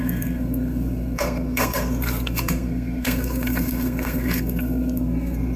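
A few soft, short clicks and taps of kitchen utensils and containers, over a steady low hum.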